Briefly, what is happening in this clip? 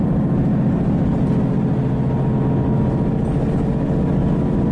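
Mercedes-Benz O530 Citaro bus driving along, heard inside its cabin: the Daimler OM906hLA six-cylinder diesel and ZF automatic gearbox running steadily under the passenger noise of road and body rumble.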